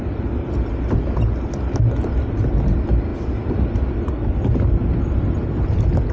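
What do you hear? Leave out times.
Sea-Doo FishPro jet ski engine idling steadily, with wind on the microphone.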